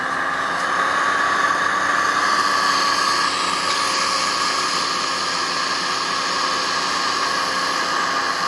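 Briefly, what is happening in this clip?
Aerocruiser SA-1100 hovercraft running steadily under way across open water, its engine note drifting slightly up and down over a continuous hiss.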